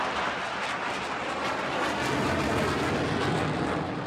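Two military jets flying low overhead in a stadium flyover: a loud, steady jet roar that grows deeper and heavier about two seconds in.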